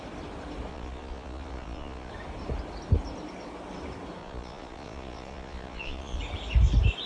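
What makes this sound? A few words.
birds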